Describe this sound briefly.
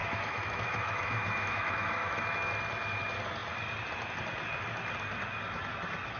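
HO scale Walthers Trainline GP15-1 diesel model locomotive, battery-powered (dead rail), running along the track pulling freight cars, its motor giving a steady high whine.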